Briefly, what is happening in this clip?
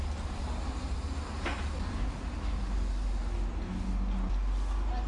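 Loud, steady low rumble of outdoor background noise.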